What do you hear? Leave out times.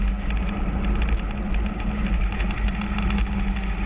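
Wind rushing over the microphone of a mountain bike descending a paved mountain road at speed, with a steady hum from its all-terrain tyres rolling on the asphalt.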